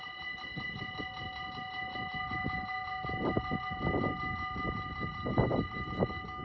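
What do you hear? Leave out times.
Railway level-crossing warning bell ringing rapidly and without pause, the warning phase while the crossing barriers lower. A gusty low rumble runs underneath.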